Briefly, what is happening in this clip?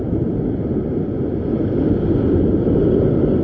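Ocean swell surging and washing against the rock ledge below, mixed with wind buffeting the microphone.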